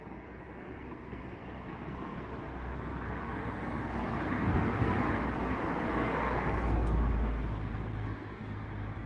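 A motor vehicle driving past on the road, its noise building up, loudest about four and a half to six and a half seconds in, then fading away.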